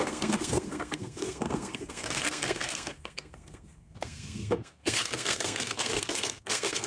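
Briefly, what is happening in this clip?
Close-up handling sounds of bathroom products and packaging: a quick run of taps and clicks mixed with crinkling and rustling, broken by short pauses.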